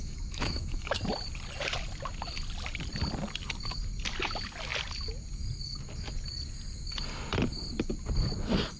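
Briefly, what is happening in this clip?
Outdoor ambience of an insect chirping in a steady, even pulse.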